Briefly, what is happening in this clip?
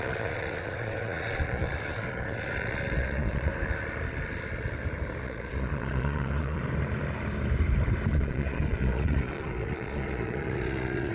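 Paramotor engine and propeller droning overhead.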